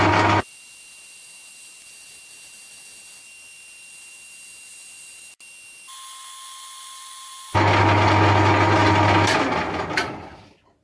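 Small metal-turning lathe running, its motor giving a steady low hum. It cuts off abruptly after half a second, leaving a faint hiss with a thin high tone, then starts again at about 8 s and winds down to a stop around 10 s, with a couple of clicks as it slows.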